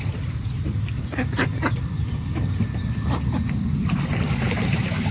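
Mallard giving a few short, soft calls over a steady low rumble.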